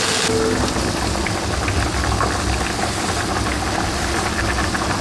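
Ground meat and diced onion frying in a cast-iron pot: a steady sizzle, louder for the first half second, with small scraping clicks from a silicone spatula stirring. Near the end, diced potatoes tumble in off a cutting board with a few soft thuds.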